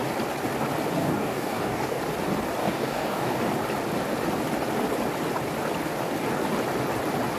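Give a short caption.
Mountain stream rushing over rocks in small rapids: steady, unbroken water noise.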